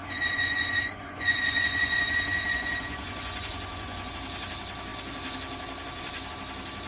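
Peugeot Outillage column drill press running steadily at about 340 rpm. A loud, high-pitched whistling tone sounds twice in the first three seconds, the second one longer, over the steady motor drone.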